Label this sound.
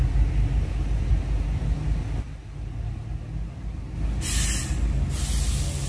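truck engine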